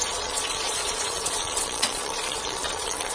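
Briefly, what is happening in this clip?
Breaded chicken pieces deep-frying in hot oil: a steady, even sizzle.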